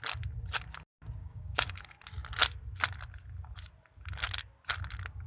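Clear zip-lock plastic bag crinkling and crackling as a foam mango squishy is squeezed and turned inside it by hand, in short irregular crackles about two or three a second, over a faint low background rumble.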